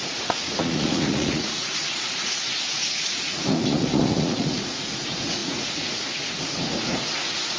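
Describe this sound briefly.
Heavy rain pouring steadily.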